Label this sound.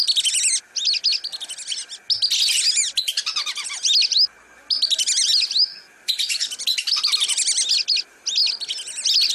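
whistling duck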